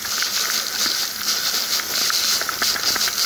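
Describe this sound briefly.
Volcano board sliding down a slope of loose volcanic cinder.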